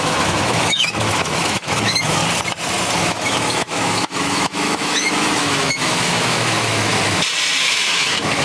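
1948 Chevrolet Fleetmaster's 216 inline-six engine running as the car drives, firing on only two cylinders because the plug wires are dead and on the wrong firing order. A few short high squeaks come through now and then. The low engine sound thins out about a second and a half before the end.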